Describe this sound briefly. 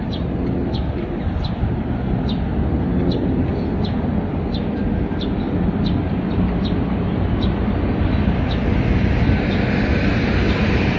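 A steady low rumble of wind on the microphone.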